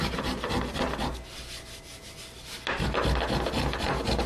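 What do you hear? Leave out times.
Quick back-and-forth strokes of a small hand tool shaving wood from a carved maple guitar top, in two runs with a short pause between.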